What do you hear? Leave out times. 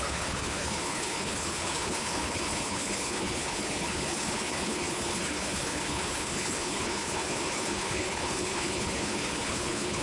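Band sawmill running steadily, its motor and band blade sawing lengthwise through a log.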